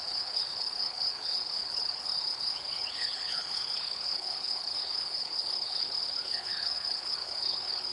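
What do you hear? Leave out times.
Crickets trilling steadily on one high pitch, faint and unbroken, with a few short faint chirps scattered through it.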